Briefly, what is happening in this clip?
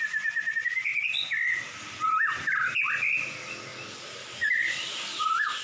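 Caged white-rumped shama (murai batu) singing: a fast run of chirps rising in pitch.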